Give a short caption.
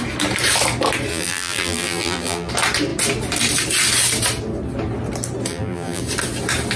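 Pudding-mix boxes and their paper inner packets being opened, torn and shaken out, with dry powder poured into a glass bowl.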